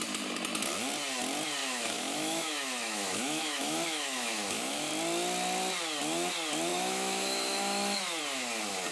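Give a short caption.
Stihl MS660 Magnum two-stroke chainsaw being started: a series of short bursts as it is cranked.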